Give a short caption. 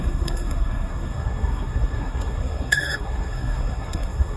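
Rainbow lorikeets giving five short, shrill screeches spread across the stretch, over a steady low rumble.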